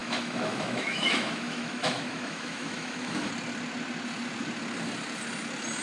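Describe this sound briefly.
Automated side-loader refuse trucks running at the curb: a steady engine rumble with short rising hydraulic whines as the arms work the bins, and one sharp air-brake hiss late on.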